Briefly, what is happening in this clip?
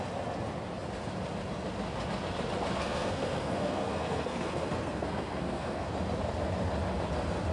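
Freight train flatcars rolling past.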